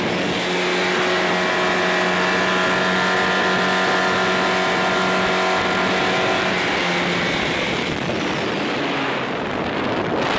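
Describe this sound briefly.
Small motorboat's engine running at speed, with water and wind rushing past the hull.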